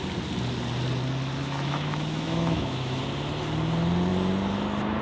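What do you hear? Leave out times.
Mercedes-AMG SL63 4Matic+ with its 4.0-litre twin-turbo V8 accelerating hard.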